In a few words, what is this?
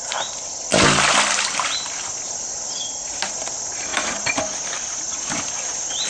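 insects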